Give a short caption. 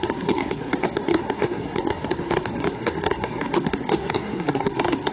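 Fireworks barrage.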